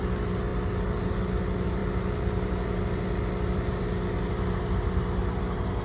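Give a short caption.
Aquarium air pump running with a steady mains hum, made of several fixed low tones that do not change.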